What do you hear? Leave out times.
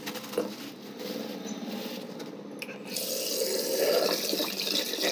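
Tap water running into a steel bowl of cut hilsa fish pieces in a sink, splashing over the fish as they are rinsed.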